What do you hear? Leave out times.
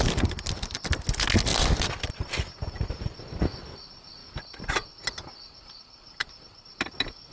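Crickets chirping steadily and high-pitched throughout.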